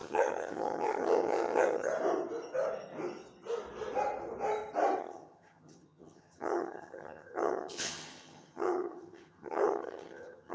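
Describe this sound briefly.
Dogs barking: a stretch of rapid, continuous barking.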